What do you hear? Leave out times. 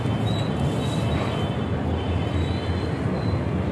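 Steady road traffic noise from vehicles running past on a busy city street.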